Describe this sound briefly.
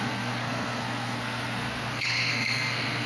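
Badminton hall ambience between rallies: a steady low hum, with scattered sharp taps and a few short squeaks of court shoes on the court mat.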